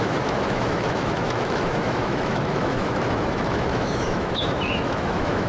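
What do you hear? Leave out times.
Steady rain falling on corrugated metal roofing, with a few short bird chirps scattered through it.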